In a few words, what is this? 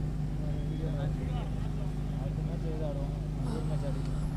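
distant voices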